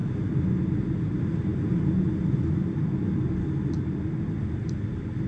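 Steady low road and tyre rumble heard inside the cabin of a Ford Mustang Mach-E electric SUV driving at speed, with no engine sound; two faint ticks around three and a half and four and a half seconds in.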